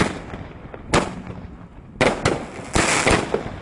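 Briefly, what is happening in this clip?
Consumer firework battery (cake) firing shot after shot.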